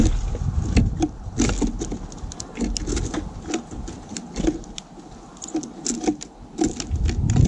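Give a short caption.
House sparrows pecking and scrabbling in loose sunflower seed and cracked corn on a wooden platform feeder: a dense run of quick clicks, taps and seed rattles.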